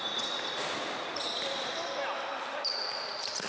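Indoor futsal play in an echoing sports hall: voices calling, high squeaks, and the ball struck with a sharp knock near the end.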